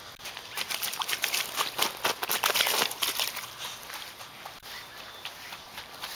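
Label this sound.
footsteps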